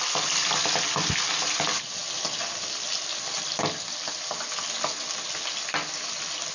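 Pangas fish steaks shallow-frying in hot mustard oil in an aluminium kadai: a steady sizzling hiss with scattered crackles and pops of spattering oil. The sizzle drops a little quieter about one and a half seconds in.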